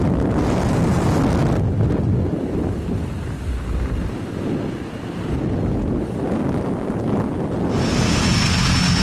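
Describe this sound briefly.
Wind rushing over the camera microphone during parachute canopy flight.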